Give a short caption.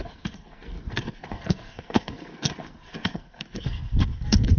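Crampon-shod boots kicking and crunching into hard snow during a steep climb, a run of irregular sharp crunches and clicks. Wind rumbles on the microphone underneath.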